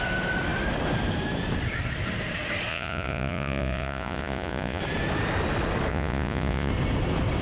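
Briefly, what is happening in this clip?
Go-kart at racing speed, its motor note repeatedly rising in pitch as it accelerates and dropping into the corners, over a steady rush of tyre and wind noise, with some tyre squeal.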